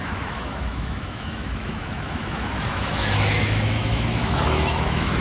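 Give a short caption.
City road traffic.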